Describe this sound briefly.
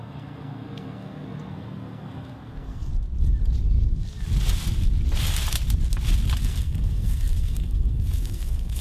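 A low steady hum.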